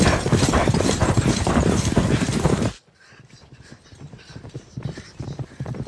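Horse galloping, with fast, dense hoofbeats on soft ground, loud and close at first. About three seconds in the sound drops suddenly to much fainter, distant hoofbeats.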